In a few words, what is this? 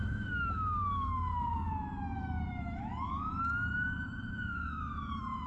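siren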